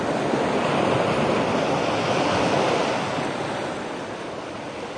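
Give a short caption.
Ocean surf washing onto a beach.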